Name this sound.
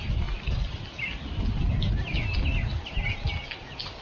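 bird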